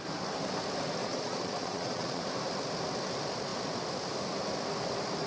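A 2002 Ford Ranger's 4.0-litre SOHC V6 idling, heard close up in the open engine bay as a steady, hissing whir. It grows louder about half a second in and then holds even.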